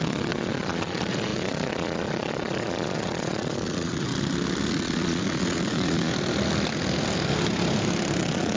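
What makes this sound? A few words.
lawn mower engine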